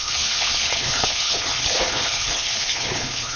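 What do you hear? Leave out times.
Hot oil with garlic cloves sizzling in a kadai, with a few light clicks of a slotted spoon.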